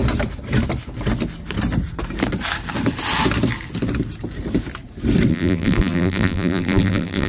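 Metal clinking and clicking as a threaded-rod cutlass bearing press is taken apart and removed from a boat's propeller shaft strut: plates, washers and nuts knocking together, with a brief hiss about two and a half seconds in.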